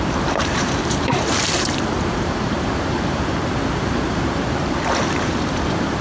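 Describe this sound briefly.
Steady rush of shallow river water over stones.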